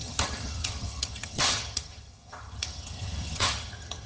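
Whole spices, cumin seeds among them, crackling in hot oil in a frying pan as they temper: scattered sharp pops at irregular intervals, two louder ones about one and a half seconds in and near the end.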